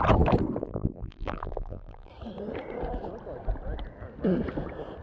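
Ocean wave breaking right over the microphone at the water's surface: a loud rush of splashing, churning water in the first second and a half, then sloshing swell as the microphone dips in and out of the water, with another splash about four and a half seconds in.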